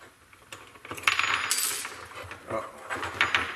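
Small metal parts of a security camera's swivel mount clinking and rattling against each other and the hard benchtop as they are handled: a jingling rattle a little after a second in, a few scattered clicks, and another short rattle near the end.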